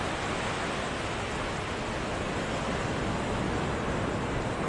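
Ocean surf breaking and washing up a sandy beach: a steady, even rush of surf.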